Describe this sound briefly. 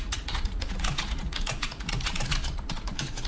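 Fast typing on a computer keyboard.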